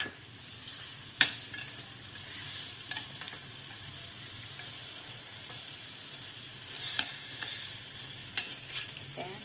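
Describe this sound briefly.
Marinated catfish pieces sizzling in an aluminium pot as they are turned with chopsticks, with irregular sharp clicks of the chopsticks against the pot over a steady hiss.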